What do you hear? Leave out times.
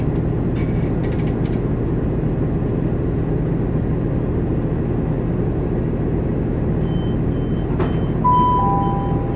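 Class 170 Turbostar diesel multiple unit running, a steady low rumble and hum from the engine and wheels heard inside the gangway between carriages.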